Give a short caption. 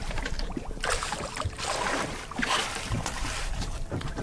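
Wind and water noise aboard an anchored small boat, with scattered knocks and splashes throughout.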